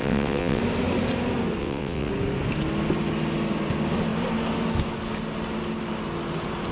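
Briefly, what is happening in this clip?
Tigercat 610E skidder's diesel engine running as the machine drives past close by and pulls away, the sound slowly fading.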